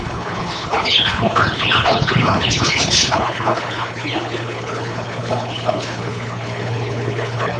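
A flock of budgerigars chirping and chattering, busiest in the first three seconds and sparser after. About three and a half seconds in, a steady low machine hum sets in and carries on beneath the birds.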